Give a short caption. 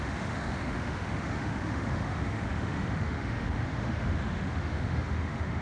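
Steady wash of small waves breaking on a beach, mixed with wind rumbling on the microphone, with no distinct events.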